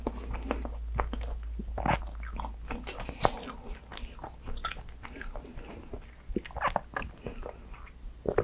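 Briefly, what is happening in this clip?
Close-miked biting and chewing of a chocolate egg tart, with many irregular, sharp crunching clicks of the crisp pastry.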